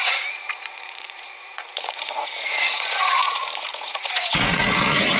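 Microfibre towel rubbing and scraping over a vinyl car seat during cleaning. The sound is thin, with no low end, until about four and a half seconds in, when it fills out.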